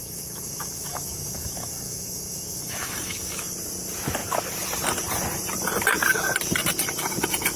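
Steady high-pitched insect chorus, probably crickets or cicadas from the shore. Over it, in the second half, come scattered small clicks and knocks of gear being handled on the kayak, the sharpest about six seconds in.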